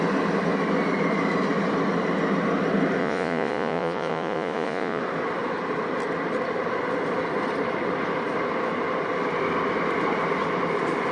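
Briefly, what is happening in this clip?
Two DD51 diesel-hydraulic locomotives, coupled as a double-header, running their diesel engines in a steady drone.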